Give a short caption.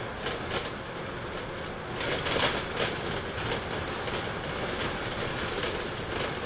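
Inside a Dennis Trident 12m double-decker bus on the move: engine drone, road noise and rattling of the body, steady throughout with a few louder spells.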